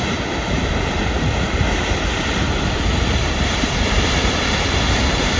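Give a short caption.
Cruise ferry Viking Gabriella passing close by through broken sea ice.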